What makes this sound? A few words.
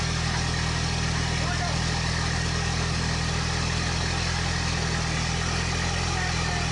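tractor engine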